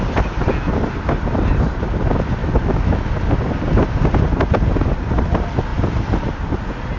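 Road noise from a moving vehicle, with wind buffeting the microphone and frequent short knocks and rattles.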